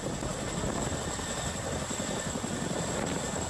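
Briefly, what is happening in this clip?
Boeing CH-47 Chinook tandem-rotor helicopter flying low overhead, its rotors beating in a steady, rapid chop with a thin steady high whine above.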